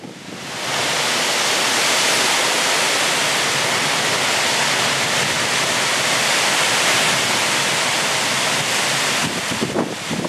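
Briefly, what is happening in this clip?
Thunderstorm downpour and storm wind in the trees: a loud, steady, dense rush of hiss.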